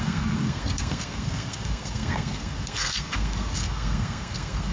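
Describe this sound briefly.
Two dogs play-wrestling on stone paving: faint scattered clicks and scratches from claws and mouthing, over a low rumble.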